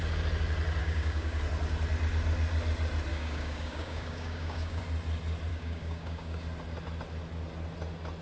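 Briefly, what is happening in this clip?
Narrow-gauge diesel locomotives, a Baguley double-header, hauling a passenger train past: a steady engine drone under load.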